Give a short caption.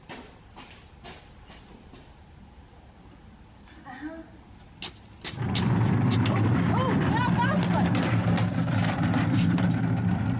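Scattered light clicks and faint voices.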